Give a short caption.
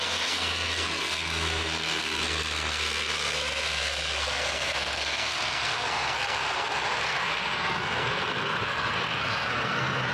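A De Havilland Canada Dash 8-200 twin turboprop is landing, its Pratt & Whitney Canada PW123 engines and propellers making a loud, steady drone.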